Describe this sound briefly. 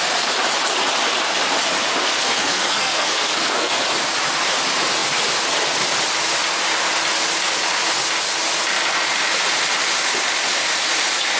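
Wood chips pouring from an overhead chute into a chip truck trailer, making a steady, even hissing rush.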